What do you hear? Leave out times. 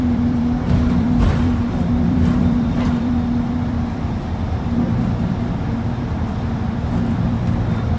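Alexander Dennis Enviro200 single-deck bus heard from inside the saloon as it drives.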